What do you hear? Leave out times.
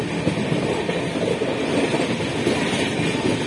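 Wheels of a moving passenger train coach running over the rails, heard through the open door.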